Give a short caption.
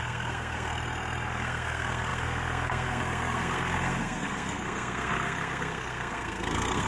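Kubota tractor's diesel engine running under load as it pushes soil with its front dozer blade.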